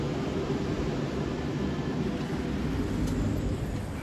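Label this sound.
train door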